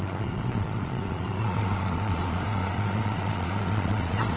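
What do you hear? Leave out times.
Tracked hydraulic excavator's diesel engine running steadily while it works on demolition rubble, with a couple of brief sharp knocks.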